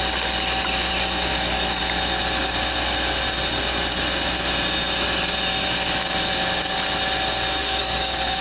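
A steady chorus of rapid, evenly repeating high-pitched chirps from swamp wildlife, over a low steady hum.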